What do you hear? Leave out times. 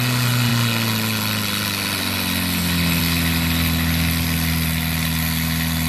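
Mini garden-tractor puller's engine running hard while pulling a weight-transfer sled.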